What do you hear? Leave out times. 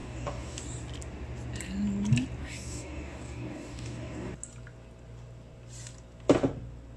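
A silicone spatula stirring lamb pieces in water in a pressure cooker's nonstick inner pot: light wet squishes, scrapes and clicks.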